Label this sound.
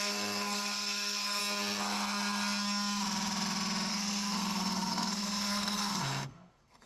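oscillating multi-tool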